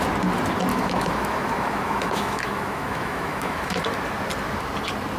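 Plastic drink bottle crackling and clicking as a Shiba Inu bites and paws at it. The clicks come irregularly, and the sharpest are about a second in and about four seconds in.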